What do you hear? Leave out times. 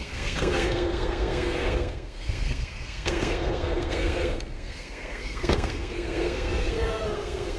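Mountain bike's rear freehub buzzing as the rider coasts, in four stretches broken by short pauses, over a steady rumble of wind and tyres on packed dirt.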